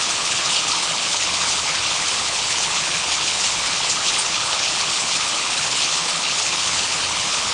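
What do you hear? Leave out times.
Steady rain falling: a dense, even hiss with faint scattered drop ticks.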